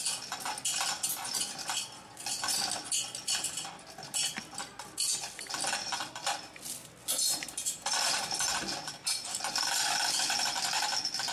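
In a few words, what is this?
hoist chain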